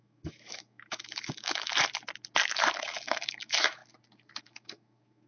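Crinkling and crackling of a trading-card pack wrapper being torn open and handled, with a dense run of about three seconds and a few light ticks after.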